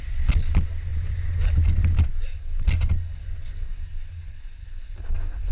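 Snow tube sliding fast down a groomed snow lane: a heavy rumble of the tube running over the snow and air rushing past the camera microphone, broken by repeated knocks and bumps.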